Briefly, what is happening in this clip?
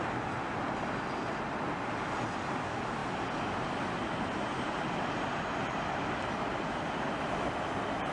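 Stockholm metro trains running across a bridge, heard from afar as a steady rumbling rush of wheels on rails mixed with city traffic noise.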